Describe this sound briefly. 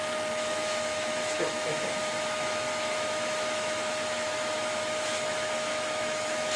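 Household vacuum cleaner running with a steady motor whine.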